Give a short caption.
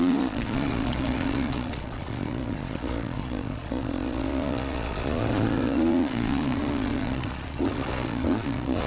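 Motocross bike engine, heard close from the rider's position, revving up and dropping back over and over as the throttle is worked and gears change through corners and straights.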